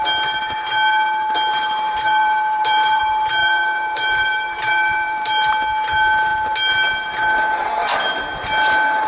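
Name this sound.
crossing bell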